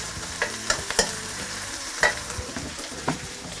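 Spinach and bean sprouts sizzling in hot sunflower oil in a stir-fry pan as they are tossed, with a few sharp clicks of the utensil against the pan.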